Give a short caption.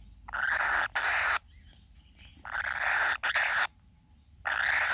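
Kingfisher chicks giving harsh, rasping calls.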